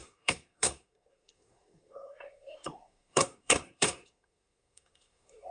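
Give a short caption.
Ball-pein hammer striking the punch of a steel disc cutter set on a wooden stump, cutting out metal discs.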